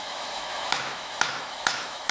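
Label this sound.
hammer on anvil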